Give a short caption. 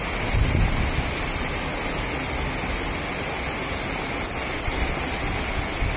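Heavy rain falling steadily, a dense even hiss with no pauses.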